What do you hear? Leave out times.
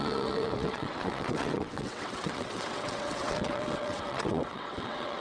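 Heavy rain and gusty wind hitting the microphone, over the steady hum of a taxiing twin-engine jet airliner.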